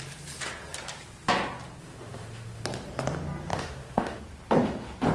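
Irregular series of taps and knocks, with a few sharp, louder thumps about one and a half seconds in and twice near the end.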